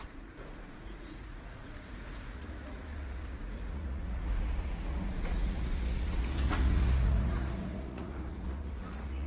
Chapter XLI of Ascolto il tuo cuore, città. I listen to your heart, city
Saturday April 11th 2020. Short walk to Tabaccheria to buy stamp and send a paper mail to France, San Salvario district Turin, thirty two days after emergency disposition due to the epidemic of COVID19.
Start at 5:46 p.m. end at 6:00 p.m. duration of recording 14’08”
The entire path is associated with a synchronized GPS track recorded in the (kmz, kml, gpx) files downloadable here: